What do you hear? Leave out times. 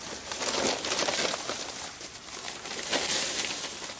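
Irregular bursts of rustling and crinkling as dry leaves, bedding and plastic bags are handled and spread into a chicken run.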